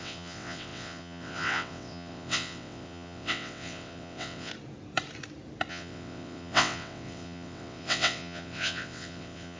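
Steel knife blade scraping and tapping on a glass slab, gathering up mulled watercolour paint: a run of sharp clicks and short scrapes, the loudest about six and a half seconds in, over a steady low hum.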